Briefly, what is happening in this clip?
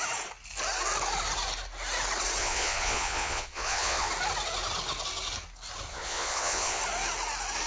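Toy RC rock crawler's electric motor and gearbox whining under load as it climbs a dirt bank.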